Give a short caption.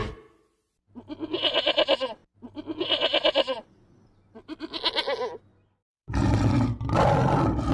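A run of farm animal calls, one kind after another.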